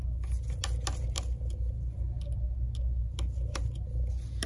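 Light, irregular metallic ticks and clicks of a Y-type (tri-point) screwdriver working the tiny bracket screws inside an iPhone XS, with a small cluster of clicks near the end, over a steady low hum.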